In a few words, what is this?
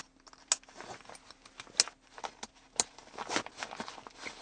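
backpack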